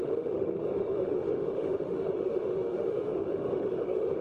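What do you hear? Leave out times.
Waste oil drip burner burning on forced air from a 12-volt bilge blower: a steady, unchanging rush of flame and blown air.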